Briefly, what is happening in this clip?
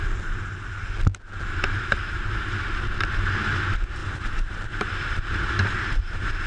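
Mountain bike riding fast down a rough dirt trail: a continuous rush of wind and tyre noise with a low rumble, broken by frequent sharp knocks and rattles from the bike over bumps.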